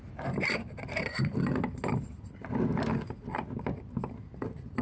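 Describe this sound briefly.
Hands handling metal motor parts: irregular clinks, knocks and scraping as an emptied motor housing is lifted and fitted down over an aluminium mount plate and shaft coupler.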